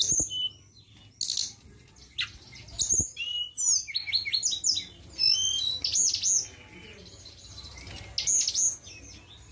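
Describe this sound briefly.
Blue flycatcher (tledekan) singing.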